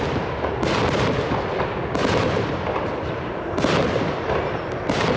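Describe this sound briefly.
Fireworks display.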